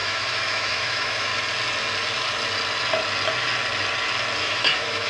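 Tilt-head stand mixer running steadily on low, its whisk beating powdered egg whites as water is poured into the bowl, giving a continuous hissing, sloshing whirr. A single sharp knock about four and a half seconds in.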